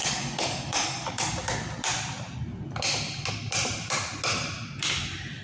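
Sharp taps or knocks, about three a second, each with a short ringing decay, in two runs separated by a pause of about a second.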